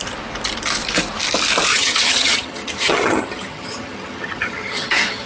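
A clear plastic bag crinkling as it is handled, with a few sharp knocks, the loudest about three seconds in.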